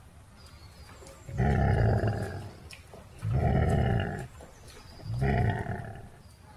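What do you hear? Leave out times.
Lion roaring.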